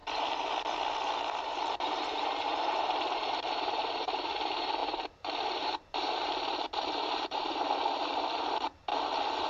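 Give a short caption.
Steady static-like hiss that cuts out abruptly for a moment several times.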